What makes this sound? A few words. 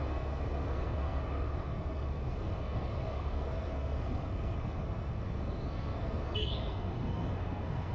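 e-rickshaw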